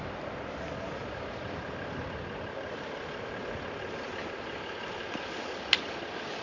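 Steady running noise of a moving car, with a single sharp click about five and a half seconds in.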